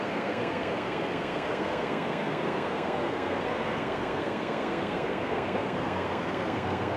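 Water rushing over a dam spillway and through the rocky river below it: a steady, unbroken rushing noise.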